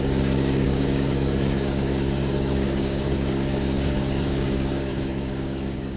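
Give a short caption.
Car engine running steadily.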